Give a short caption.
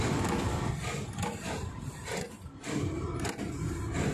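Electric terminal crimping press running.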